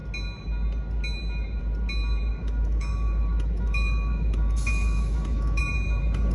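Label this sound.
crossing bell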